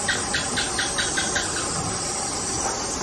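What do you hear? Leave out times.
Steady chorus of crickets.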